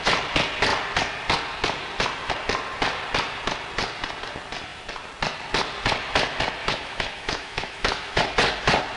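Running footsteps on stairs, a fast string of sharp steps at about four a second, a little softer around the middle.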